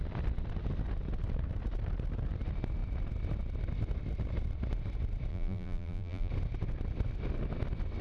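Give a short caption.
Motorcycle on the move, its engine running steadily under heavy wind rush on the microphone.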